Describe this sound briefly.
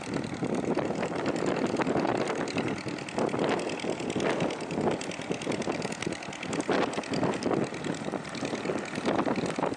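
Cozy Mk IV homebuilt canard aircraft's propeller engine running at low taxi power, a steady drone with some uneven flutter.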